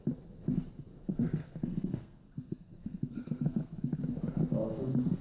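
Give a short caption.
Low, uneven rubbing and rumbling handling noise from a handheld camera being carried along, with scattered soft knocks.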